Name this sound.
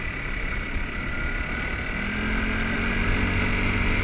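buggy engine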